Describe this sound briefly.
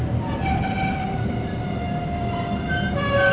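Wheels of the Bernina Express squealing against the rails as the train rounds a tight curve: high whistling tones that keep changing pitch and come and go, over the steady running rumble of the train, heard from one of its own coaches.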